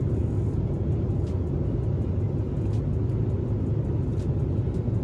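Steady low rumble of airliner cabin noise inside a Boeing 777-300ER: engine and airflow noise heard from an economy seat.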